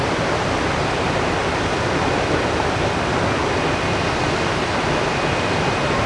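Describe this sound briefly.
Rocky river rushing over boulders and small rapids: a steady, unbroken rush of water.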